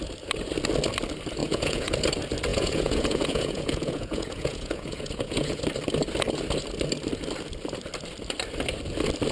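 Downhill mountain bike rolling fast over a rocky trail: tyres crunching over stones and roots with a continuous rough rumble, the bike's chain and suspension clattering with many sharp knocks as it hits the bumps.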